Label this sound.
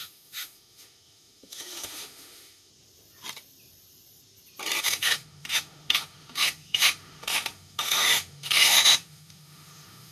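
trowel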